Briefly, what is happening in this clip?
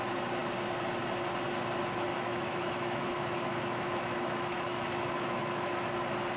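Milling machine with an end mill cutting a slot into a thin aluminium plate: steady cutting noise over the spindle's constant hum.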